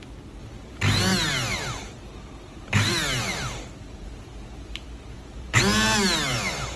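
Braun hand blender's electric motor run in three short bursts, each spinning up with a rising whine and then winding down, as the faulty blender is tried.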